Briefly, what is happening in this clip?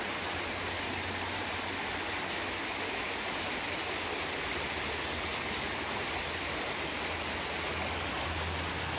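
Shallow rocky creek flowing over stones, a steady, unbroken rush of running water.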